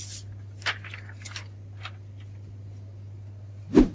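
A sheet of printer paper rustling as it is pulled from the printer's output tray, then a single sharp thump about four seconds in, over a steady low hum.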